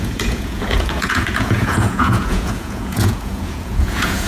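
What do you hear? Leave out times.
Plastic technic building-brick parts of a hand-held gripper clicking and rattling as it is worked.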